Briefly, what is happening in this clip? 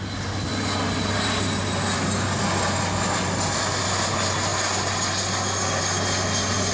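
Four-engine BAe 146 jet on final approach, its turbofans whining loudly, with high fan tones that slowly fall in pitch over a steady low drone.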